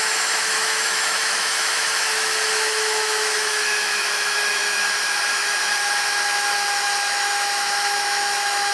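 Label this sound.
router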